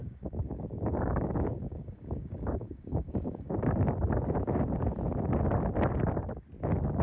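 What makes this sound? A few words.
wind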